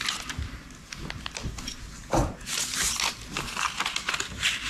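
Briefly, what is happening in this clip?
Origami paper rustling and crinkling as it is folded and creased flat by hand, with a few soft thumps of hands pressing on the floor.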